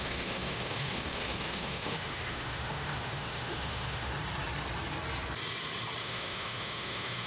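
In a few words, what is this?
bathtub faucet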